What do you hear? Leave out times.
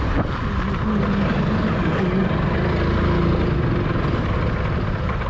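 Steady low rumble of a vehicle engine and road noise as the vehicle drives along a rough dirt track.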